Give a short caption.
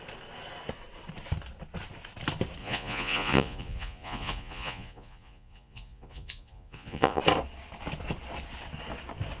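A knife slitting strong packing tape on a cardboard shipping box, the cardboard flaps scraping and folding open.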